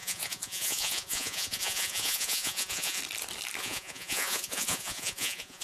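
Foil wrapper of a Yu-Gi-Oh booster pack crinkling and tearing as it is torn open by hand, a dense crackle full of small clicks that dies away about five and a half seconds in.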